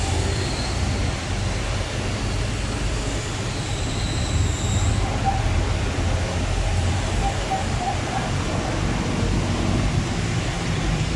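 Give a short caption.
Steady rain falling, an even hiss, over the low rumble of traffic on a wet road.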